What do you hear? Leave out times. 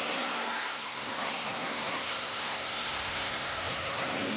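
High-pressure water jet from a pressure washer hitting a car's bumper, wheel and windows: a loud, steady hiss.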